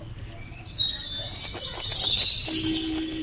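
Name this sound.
bird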